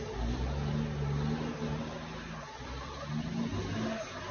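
A semi truck's diesel engine running hard at high revs during a burnout, heard from inside the cab. The engine note sags about halfway through, then picks back up near the end.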